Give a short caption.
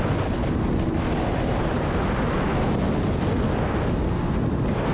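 Sea-Doo RXT-X personal watercraft running under way, a steady engine drone mixed with wind on the microphone and the rush of water.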